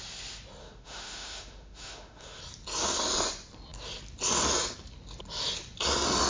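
A person loudly slurping hot ramen noodles in a series of separate hissing, sucking slurps, each up to about a second long. A short grunt comes near the end.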